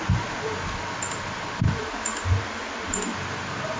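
A handful of faint computer mouse clicks, irregularly spaced, over quiet room tone.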